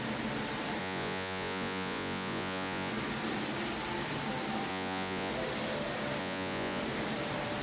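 A steady, even hiss with no distinct events, with faint short tones underneath.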